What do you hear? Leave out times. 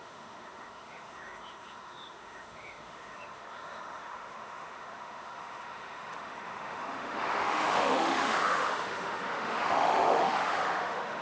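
Road traffic.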